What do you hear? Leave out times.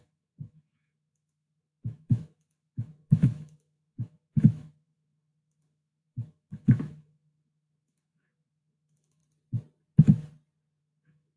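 Computer keyboard keystrokes and mouse clicks.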